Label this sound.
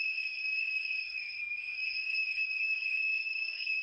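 factory whistle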